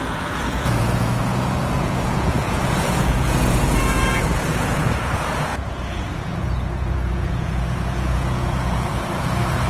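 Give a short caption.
Heavy diesel trucks and trailers passing on a highway: engines running and tyres on the road, each pass swelling and fading. The sound changes suddenly several times where the footage cuts from one pass to the next.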